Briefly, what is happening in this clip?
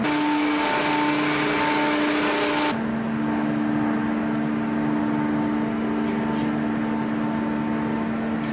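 Steady hum of heavy forging machinery in a ring-rolling mill plant, a mechanical drone over rumbling noise.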